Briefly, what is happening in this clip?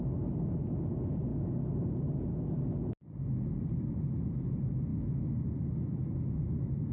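Jet airliner cabin noise in flight heard from a window seat: a loud, steady low rumble of engines and rushing air.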